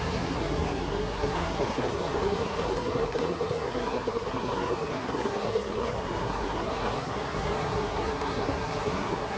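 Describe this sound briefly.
Alstom NS-93 rubber-tyred metro train running through a tunnel, heard from inside the passenger car: a steady loud rumble with a motor whine that climbs slowly in pitch as the train gathers speed.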